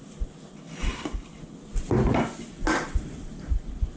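Dark beer being poured from a can into a pint glass, with uneven glugging surges and a few knocks and clinks of can and glass.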